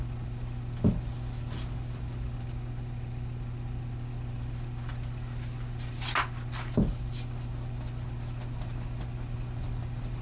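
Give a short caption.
Steady low mechanical hum.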